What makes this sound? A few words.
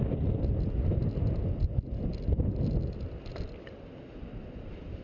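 wind noise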